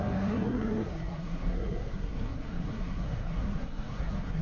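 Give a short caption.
Procharger-supercharged 5.7-litre Hemi V8 in a Dodge Challenger R/T at full throttle from a standing start, heard inside the cabin.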